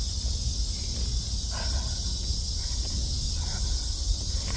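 A steady, high-pitched chorus of insects in summer woodland, with a low rumble on the microphone underneath and a few faint, brief sounds near the middle.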